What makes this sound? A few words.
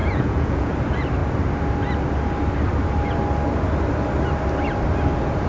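grebe chicks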